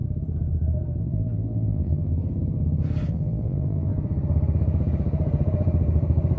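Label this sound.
motorcycle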